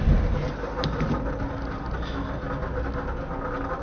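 Grain auger running steadily, with shelled corn pouring off it into a grain bin: a continuous mechanical rattle over a low hum.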